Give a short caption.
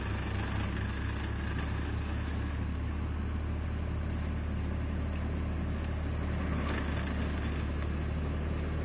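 Deutz D4006 tractor's air-cooled three-cylinder diesel running steadily under load, driving a PTO flail mulcher that shreds brush and undergrowth.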